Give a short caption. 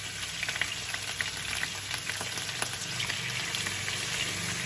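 Pork ribs frying in hot oil in a nonstick pan: a steady, dense sizzle and crackle.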